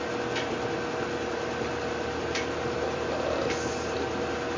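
Dry-erase marker writing on a whiteboard, heard as a few brief scratchy strokes, about a second apart and then a longer one near the end, over a steady mechanical hum with several held pitches.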